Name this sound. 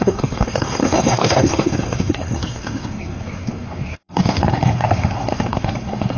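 horse hooves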